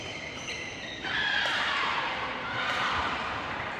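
Badminton doubles rally on an indoor court: sharp racket strikes on the shuttlecock about once a second, over shoe squeaks and hall noise that grow louder about a second in.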